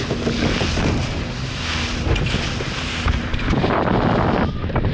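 Motorboat running fast over choppy water: steady wind buffeting the microphone over the low rumble of the run, with the hull knocking on the waves and a louder rush of spray about four seconds in.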